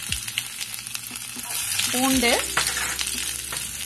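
Chopped ginger and garlic sizzling in hot oil with mustard and cumin seeds, the tempering stage of a stir-fry: a steady hiss with small scattered crackles.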